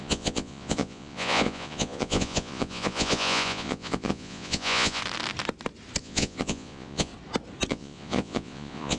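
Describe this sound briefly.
Fireworks going off.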